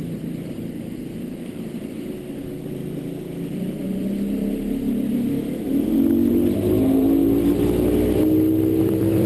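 Evinrude E-Tec 135 high-output two-stroke outboard running the boat under way, then throttled up: from about five and a half seconds in it gets louder and its pitch climbs steadily as the boat accelerates.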